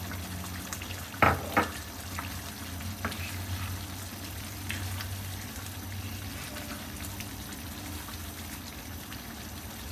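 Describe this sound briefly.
Turnip and potato curry simmering in its gravy in a frying pan, a faint steady sizzle and bubbling.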